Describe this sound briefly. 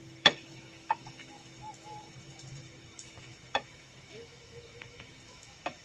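Wooden ladle knocking against a serving bowl and plate while food is scooped and served: about five sharp, separate clacks.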